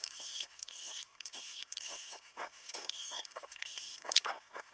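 Small hex screws squeaking as they are turned out of a Varla Eagle One electric scooter's deck plate with a hand hex driver. The sound is a run of short, high squeaks with small clicks between them.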